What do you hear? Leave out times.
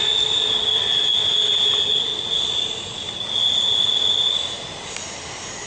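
Steel wheels of a CSX intermodal container train squealing against the rail as the cars round a curve, over the rolling rumble of the cars. A brief squeal comes first.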